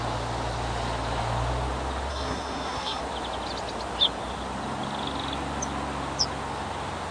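Small songbirds calling at a garden feeder: a few short, thin, high chirps in the middle seconds, over a faint low steady hum.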